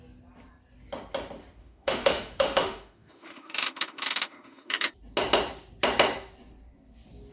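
Honda XR650R cylinder head being tapped down over its dowel pins onto the new head gasket: several short clusters of sharp metallic taps and knocks, with a quicker run of light, high clicks about halfway through.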